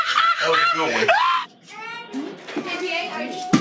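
People's voices and laughter with no clear words. The sound drops off abruptly about 1.5 s in, then fainter voices return.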